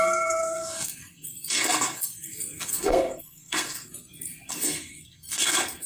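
Metal spoon stirring thick curry gravy in a metal kadhai, with scattered scrapes and knocks against the pan and one sharper clack about two and a half seconds in. A bell chime rings at the very start and fades over about a second.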